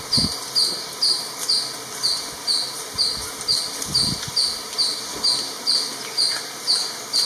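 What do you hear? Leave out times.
An insect chirping steadily.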